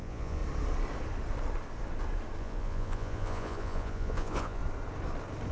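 KTM 390 Adventure motorcycle on the move: wind rushing over the rider's microphone with a steady low rumble from the ride underneath.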